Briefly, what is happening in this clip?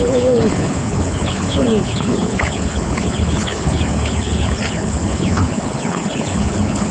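Outdoor creek-side ambience: a steady high hiss over a low rumble, with scattered short, high bird chirps.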